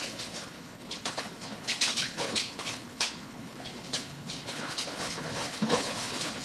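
Paper rustling and crinkling in irregular short bursts as a pocket beagle noses and digs through a pile of papers in a bin.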